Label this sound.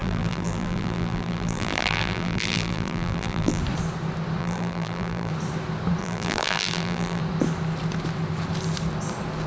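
baseball bat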